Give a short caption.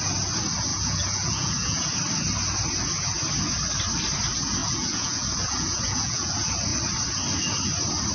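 Steady, unbroken high-pitched drone of an insect chorus, with a low rumble beneath it.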